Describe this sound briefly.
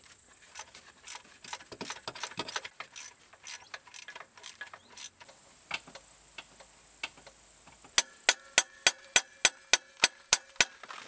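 Hand ratchet wrench clicking as the half-axle retainer bolts are undone.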